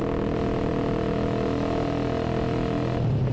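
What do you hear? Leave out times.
Suzuki Satria F150 with a ported head running through a loud road-race exhaust, ridden at speed. Its single-cylinder four-stroke engine holds a steady note, which breaks and steps in pitch at gear changes several times.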